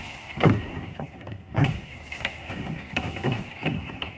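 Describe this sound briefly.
Dense crackling, rustling and clicking from mechanical sound objects built from leaves and ribbons, over a low steady hum.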